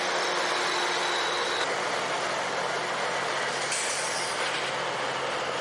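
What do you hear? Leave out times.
Rail grinding train at work, its grinding stones running against the rails.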